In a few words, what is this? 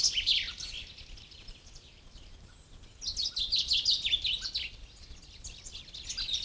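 songbird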